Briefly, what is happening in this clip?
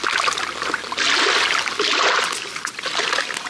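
Water splashing and lapping at the river's edge.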